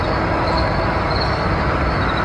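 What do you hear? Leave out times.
Crickets and other night insects chirping.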